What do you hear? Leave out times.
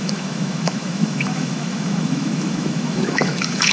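Water dripping and lapping around a barbel held in the shallows.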